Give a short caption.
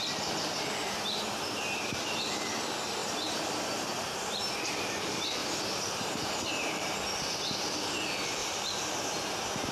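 Wild songbirds calling in woodland: scattered short high chirps throughout.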